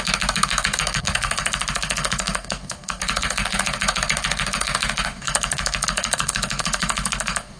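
Mechanical keyboard switches pressed rapidly and repeatedly in short runs with brief pauses between: a clicky Kailh BOX Jade and a muted BOX Jade hybrid (a Mute Jade top housing with its silicone dampener on a Midnight Jade), tried in turn in the same key spot to compare their clicks.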